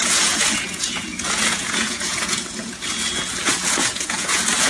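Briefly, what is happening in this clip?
A kitten rummaging inside a thin plastic garbage bag, the plastic rustling and crinkling unevenly as it moves.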